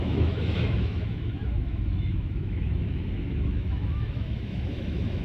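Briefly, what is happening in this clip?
Small waves washing onto a sandy beach.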